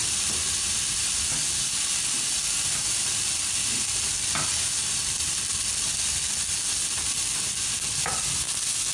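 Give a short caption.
Vegetables sizzling in oil on a hot ridged griddle pan, with occasional sharp clicks of metal tongs against the pan as they are lifted off.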